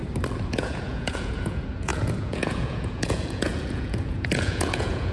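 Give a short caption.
A pickleball rally.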